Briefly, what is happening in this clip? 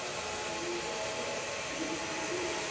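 Steady machinery noise from the running pyrolysis unit: an even hiss over a low hum, unchanging throughout.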